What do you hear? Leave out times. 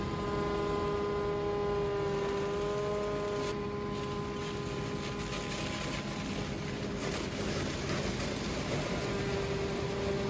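Claas Jaguar 970 forage harvester with its Orbis 750 corn header cutting standing corn close by: a loud, steady machine din with several steady whining tones.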